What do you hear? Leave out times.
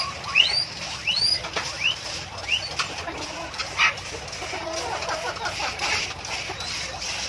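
Birds chirping.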